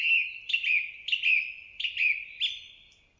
Sound effects > Animals
Beautiful birdsong 5
ambience, atmosphere, background, birds, birdsong, calm, environmental, European-forest, field-recording, forest, natural, nature, outdoor, peaceful, Poland, rural, singing, soundscape, wild